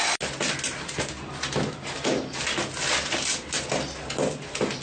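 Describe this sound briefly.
Hands pressing and patting a ball of dough flat into a metal baking tray, giving irregular taps and knocks.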